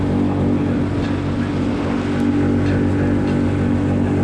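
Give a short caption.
Small outboard motor on a micro skiff running steadily at speed, with water hissing and spraying off the hull.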